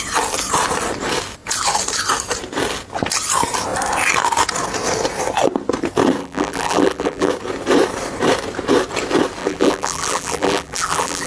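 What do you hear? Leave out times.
Ice cubes, frozen matcha and plain ice, being bitten and chewed: rapid, irregular crisp crunching and cracking throughout.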